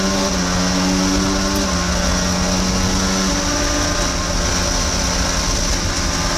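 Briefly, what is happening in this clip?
Onboard sound of an IndyCar's Honda 2.2-litre twin-turbo V6 at racing speed, stepping through gearshifts.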